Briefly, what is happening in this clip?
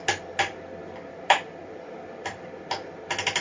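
Irregular sharp clicks, some single and some in quick runs, from knobs and switches being worked by hand on bench test equipment, over a faint steady hum.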